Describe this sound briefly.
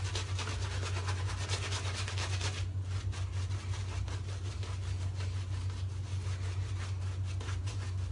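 Shaving brush scrubbing thick lather onto a bare scalp: a soft, fast bristly rasping, over a steady low hum.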